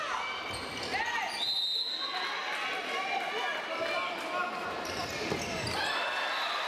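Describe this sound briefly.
Live handball play in a reverberant sports hall: the ball bouncing on the wooden court, shoes squeaking, and players and crowd calling out.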